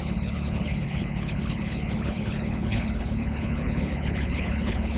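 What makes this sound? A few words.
tractor engine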